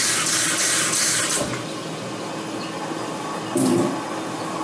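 Water running from a tap for about a second and a half, then shut off, while a measuring cup is filled for the rice; a single knock about four seconds in.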